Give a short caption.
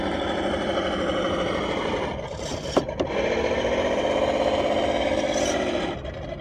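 Electric RC crawler's motor and gearbox whining in several bursts as it is driven, the pitch rising and falling with throttle.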